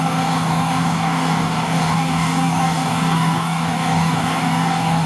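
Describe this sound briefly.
John Deere T560 combine harvester running steadily under load while cutting winter barley: a constant engine and threshing drone with a steady whine over it.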